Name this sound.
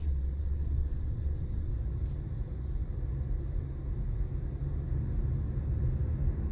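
car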